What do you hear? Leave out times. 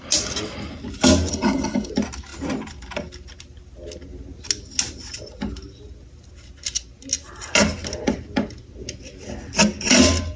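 Hands working a wire through a plastic smoke detector mounting base: irregular light clicks, knocks and rubbing of plastic and wire, with a few louder knocks scattered through.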